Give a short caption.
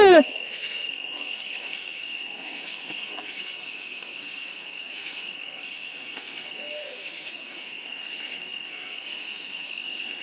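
A steady night insect chorus of crickets and other insects.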